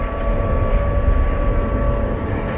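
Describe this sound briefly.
A Walt Disney World monorail passing on its beam.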